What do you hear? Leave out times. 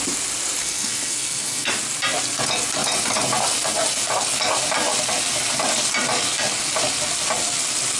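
Sliced sucuk frying in butter in a pan with a steady sizzle.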